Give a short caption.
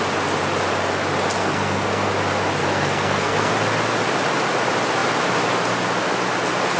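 Heavy downpour of rain pelting wet paving and standing water, a dense, steady hiss of countless splashing drops.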